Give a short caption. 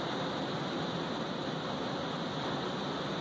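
Miyano LM-21 four-spindle CNC turning center running with its spindles spinning the chucks, a steady, even machine whir and hiss that does not change.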